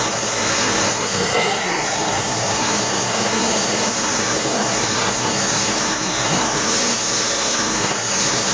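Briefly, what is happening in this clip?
Steady, loud machinery noise of a hydraulic forging press line: a constant hiss with a steady hum running through it, and a few brief clicks and knocks.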